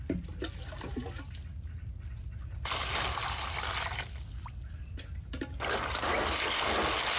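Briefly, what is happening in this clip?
Small clams being washed by hand in a plastic basin of water, with water sloshing and shells clattering together.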